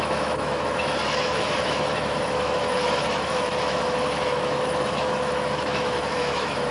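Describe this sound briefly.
Road traffic and a vehicle engine running steadily, with one steady tone through the noise.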